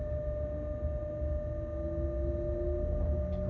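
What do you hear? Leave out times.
Locomotive running along the track, heard from inside the cab: a steady low rumble with a constant whine.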